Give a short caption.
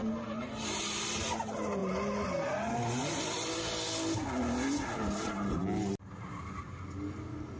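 Drift cars sliding on asphalt: engines revving up and down in quick repeated swells as the throttle is worked, over the hiss and squeal of spinning tyres.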